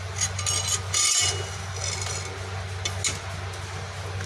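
A few clinks and a scrape of metal kitchenware, loudest about one and a half seconds in, over a steady low hum.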